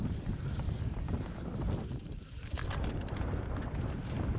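Wind buffeting the racer's camera microphone in a steady low rumble, with a short lull about two seconds in. From about three seconds in, a run of quick rattling clicks and knocks from the cyclocross bike going over rough dirt.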